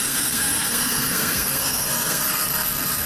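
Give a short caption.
Large RC scale model SA 315 Lama helicopter running on the ground with its rotor turning, its engine and rotor giving a steady noise.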